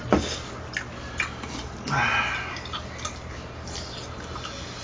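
Eating sounds: wet chewing, with a few sharp clicks of chopsticks against the plate and bowls.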